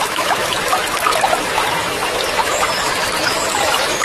Oberwampach, Luxembourg - Wilz river
On a very bucolic and remote landscape, the Wilz river flowing quietly.